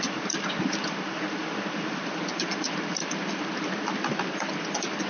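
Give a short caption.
Typing on a computer keyboard: irregular keystroke clicks in short bursts with brief pauses, over a faint steady hiss.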